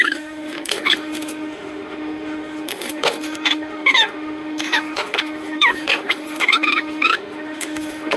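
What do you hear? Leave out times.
Kitchen handling noise while seasoning food: sharp clicks and knocks of spice shakers, lids and containers, mixed with clusters of short squeaky chirps, over a faint steady hum.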